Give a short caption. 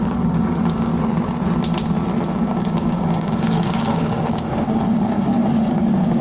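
Cooling water draining in a steady stream from the radiator of an AEC RT double-decker bus into a plastic tub, starting suddenly.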